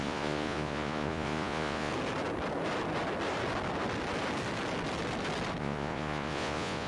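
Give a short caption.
Speedboat running fast: steady engine noise mixed with heavy wind buffeting the microphone and water rushing past the hull.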